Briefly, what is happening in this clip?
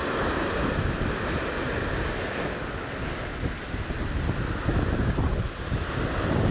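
Ocean surf breaking and washing over rocks, with wind buffeting the microphone.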